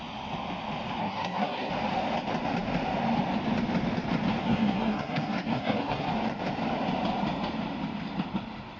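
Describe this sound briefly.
EN71 electric multiple unit passing close by, its wheels clicking over the rail joints.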